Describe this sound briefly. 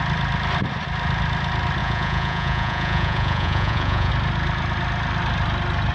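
Massey Ferguson 20C backhoe's three-cylinder diesel engine running steadily as the machine drives about, with a few sharp knocks along the way.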